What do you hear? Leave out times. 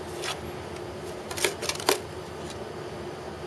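Light paper taps and rustles as a calico cat bats at a paper ornament hanging on a string beside a paper bag.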